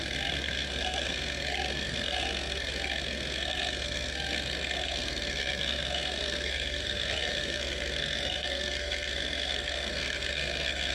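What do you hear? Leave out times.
NEC D3724 426 MB single-platter hard drive running hdmotion, its head actuator seeking back and forth in a sweeping pattern: a continuous buzzing seek chatter that pulses in a regular rhythm, over the steady whine of the spinning platter.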